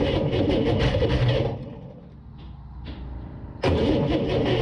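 Starter cranking a freshly rebuilt 1965 Corvair air-cooled flat-six on its first start attempt, in two bursts: one ending about one and a half seconds in and another starting about three and a half seconds in, with a quieter pause between. The engine does not catch; the owner blames a weak, dead battery.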